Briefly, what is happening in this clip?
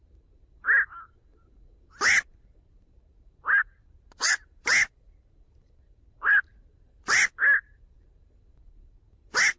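Black-crowned night heron calling.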